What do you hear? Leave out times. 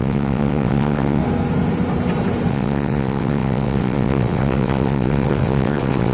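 Volvo EC210BLC crawler excavator's diesel engine running steadily while its hydraulic boom, arm and bucket are worked.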